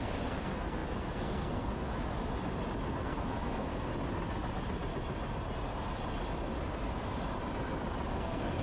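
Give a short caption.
Empty freight train of trash-container flatcars rolling past at speed: a steady loud rumble and clickety-clack of wheels over the rail joints, with a thin steady whine.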